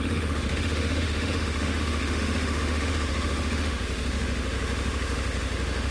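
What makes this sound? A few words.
motorcycle engine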